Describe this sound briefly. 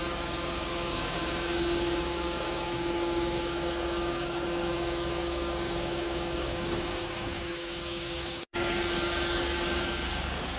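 Hot-water carpet extraction: the cleaning wand hisses as it sprays and sucks water back up while it is drawn across the carpet, over the steady whine of the extractor's vacuum.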